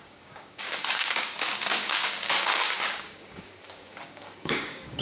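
Brown paper shopping bag crinkling and rustling as it is carried and handled, a dense crackle for a couple of seconds, with a sharp knock about four seconds in.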